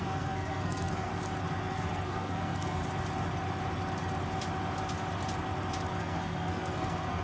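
Inside a Scania Citywide LE 12M city bus on the move: a steady low engine and road rumble with a constant whine running over it, and a few faint ticks and rattles from the cabin.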